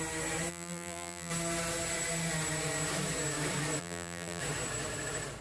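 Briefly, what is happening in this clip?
Walkera QR X350 Pro quadcopter's motors and propellers whining steadily in flight, the pitch wavering slightly with throttle.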